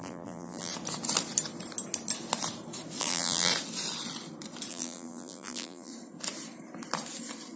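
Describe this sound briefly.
Needle and thick yarn pushed and drawn through a woven plastic sack, giving short rasping, crinkling swishes in several clusters as the yarn is pulled through the weave. A faint steady hum lies underneath.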